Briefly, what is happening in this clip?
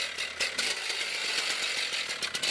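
Two-stroke Stihl gas-powered rotary cut-off saw idling.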